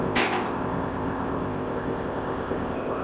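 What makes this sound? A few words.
metro station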